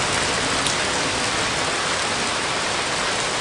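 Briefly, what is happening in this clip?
Steady rain falling on a parking lot, an even hiss of drops with a few soft low rumbles.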